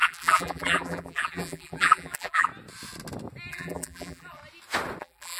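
A dog barking repeatedly in short, sharp barks, with a drawn-out yelping call about three and a half seconds in.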